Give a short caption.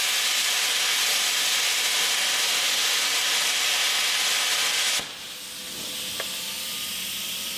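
Hypertherm Powermax45 XP handheld plasma torch gouging out a weld.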